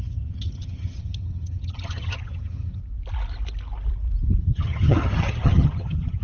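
A person wading through shallow muddy water, with legs sloshing and splashing water, getting louder and more frequent about two-thirds of the way in. A steady low rumble runs underneath.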